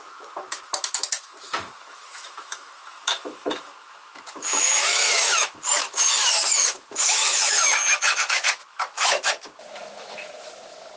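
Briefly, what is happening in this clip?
Runs of rapid light taps from a small mallet knocking pieces into holes in the wall.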